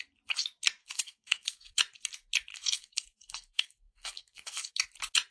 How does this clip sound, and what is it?
Squelching Noises
Made with soap.
squish, wet, squelch, slime, sticky